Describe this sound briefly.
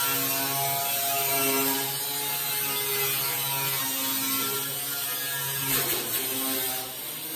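Angle grinder with a cut-off wheel cutting through the sheet-metal bed of a squarebody Chevy pickup.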